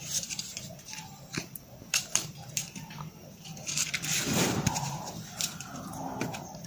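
A kitten's claws scratching and tapping at a dried bottle gourd and rustling the cloth under it: irregular sharp clicks and scrapes, with a longer scratchy rustle about four seconds in.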